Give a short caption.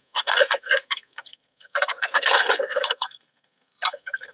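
Irregular bursts of rapid tapping and clicking, close up: brown-headed cowbirds pecking seed off a picnic-table feeder, their beaks striking the tabletop.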